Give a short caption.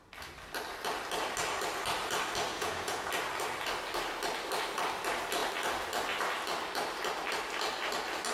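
Concert audience applauding.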